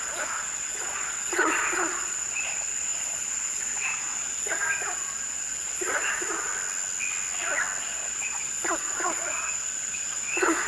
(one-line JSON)
{"title": "Wucheng Village, Yuchi Township, Nantou County - Frogs chirping", "date": "2016-04-19 19:09:00", "description": "Frogs chirping, Firefly habitat area\nZoom H2n MS+XY", "latitude": "23.93", "longitude": "120.90", "altitude": "756", "timezone": "Asia/Taipei"}